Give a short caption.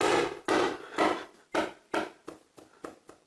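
A series of sharp knocks or thuds.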